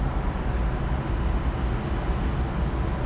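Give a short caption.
Steady low rumble of city traffic rising from the streets below a high-rise.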